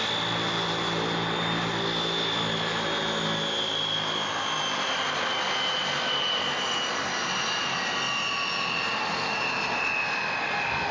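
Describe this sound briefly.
NAMC YS-11's Rolls-Royce Dart turboprop engines winding down after shutdown. A high turbine whine falls steadily in pitch and grows quieter as the compressors and propellers spin down.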